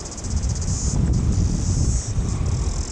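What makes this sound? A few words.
insects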